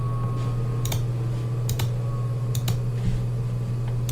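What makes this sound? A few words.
computer mouse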